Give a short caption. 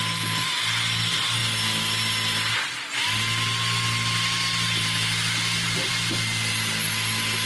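Corded electric drill spinning a wire wheel brush against a rusty steel maul head to strip the rust: a steady motor whine with a harsh scraping hiss.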